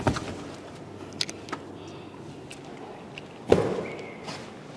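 A few sharp pops and knocks from hands working in bubble-wrap-covered tubs: two small clicks in the first two seconds, and the loudest, a heavier thud, about three-quarters of the way through.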